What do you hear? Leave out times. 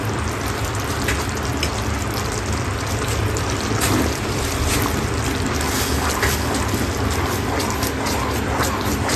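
Sauce simmering and bubbling in a nonstick pan, with many small pops.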